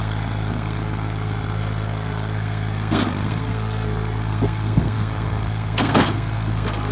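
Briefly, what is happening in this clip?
Terex ASV PT30 compact track loader's diesel engine running steadily while the machine drives over dirt.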